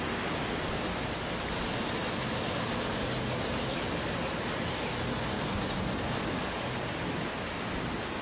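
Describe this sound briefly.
Steady, even rushing noise of wind and surf.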